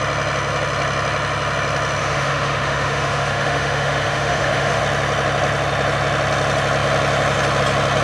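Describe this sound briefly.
John Deere 4620 tractor's six-cylinder turbocharged diesel running steadily under load as it pulls a 12-row planter, growing gradually louder as it approaches.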